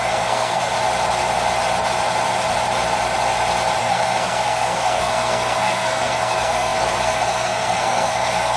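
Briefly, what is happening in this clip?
Shallow-well jet pump motor running steadily with a constant whine as it pumps up the pressure tank.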